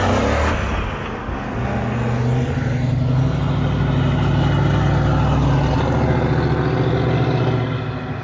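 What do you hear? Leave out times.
Car engines revving and accelerating away one after another. The loudest run.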